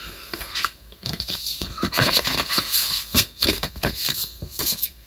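Handling noise from a cardboard photo box: a disc and card and paper contents being moved about, an irregular run of light clicks, taps and rustles.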